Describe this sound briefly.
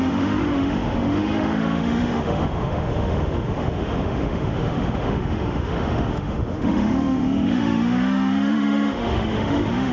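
KTM dirt bike engine running under load while riding, its revs climbing in rising sweeps through the gears several times and falling back between them.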